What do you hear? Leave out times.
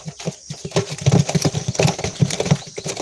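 Hands pulling a fish out of a nylon fishing net on leaf-strewn mud.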